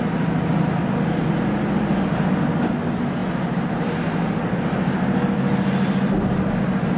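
Steady machine hum with a low drone and a noisy hiss over it.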